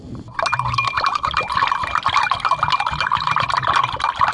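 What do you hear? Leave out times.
Light rustling and ticking as drink powder is poured from a foil packet.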